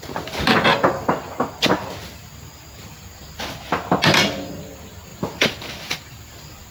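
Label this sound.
fruit bunches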